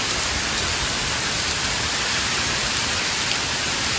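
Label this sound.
rain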